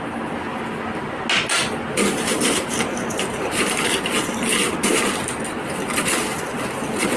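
Two sharp clicks about one and a half seconds in, then crisp fried snack chips crackling and rustling as hands stir and sift them in a plastic bowl.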